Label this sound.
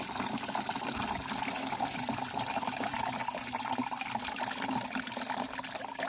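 liquid pouring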